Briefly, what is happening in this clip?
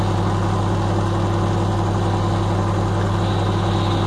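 Microwave oven running with a low, steady mains hum and fan noise, drawing power but not heating. The high-voltage transformer is energized while the secondary circuit has a fault.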